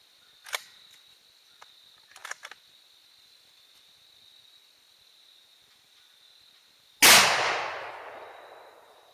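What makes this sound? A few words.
rifle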